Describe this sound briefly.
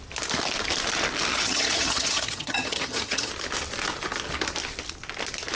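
Plastic zip-top bag crinkling steadily as it is opened and handled.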